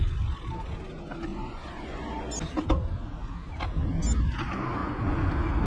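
Wind buffeting the microphone of a camera mounted on a moving road bike, heard as a rough rumble that dips about half a second in and builds again near the end. A few sharp clicks come around the middle. The audio runs at double speed.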